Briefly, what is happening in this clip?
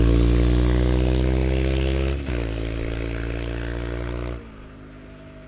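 Honda CB500-series parallel-twin with a Yoshimura R-77 exhaust riding away just after a close pass-by.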